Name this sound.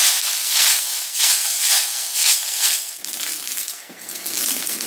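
broom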